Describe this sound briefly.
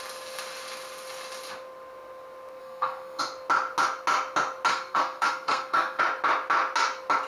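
Stick (MMA) arc welding with a 2 mm electrode on a small 130 A inverter welder.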